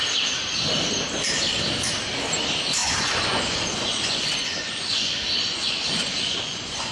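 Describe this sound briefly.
Small birds chirping over the barn's background noise.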